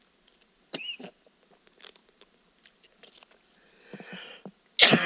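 Small crackles and clicks of a plastic water bottle as a man opens its cap, then a short loud cough near the end.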